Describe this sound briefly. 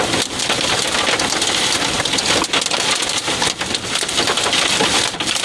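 Wind-driven rain and hail pelting a car's windshield and roof, heard from inside the cabin: a dense, unbroken patter of hard hits over a steady rush.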